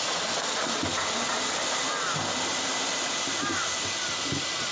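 Steady, even high-pitched hiss of a summer cicada chorus, with short chirping calls and faint distant voices mixed in.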